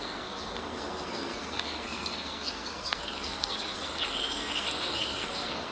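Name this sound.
birds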